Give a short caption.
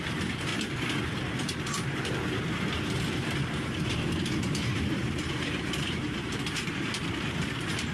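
Small kiddie-ride train running round its circular rail track: a steady rumble with frequent light clicks and rattles from the wheels.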